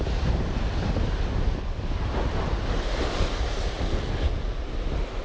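Surf washing over a rocky shore under strong wind buffeting the microphone. A wave swells and washes through about halfway in.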